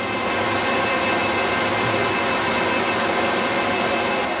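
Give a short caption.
Steady noise of machinery on a confectionery production line, with motors and mixers running and several steady hum tones over a broad hiss.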